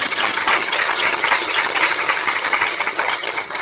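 Audience applauding: a dense, steady patter of many hands clapping that starts to thin out near the end.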